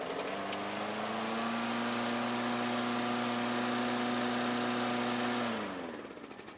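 A John Deere push mower's 6.5 hp Briggs & Stratton Intech engine cold-starting on the first pull after winter storage: it catches at once and runs up to speed. It runs steadily for a few seconds, then is shut off and winds down near the end.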